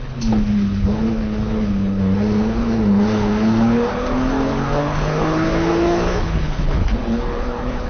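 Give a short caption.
BMW M3 race car's engine heard on board at full racing effort.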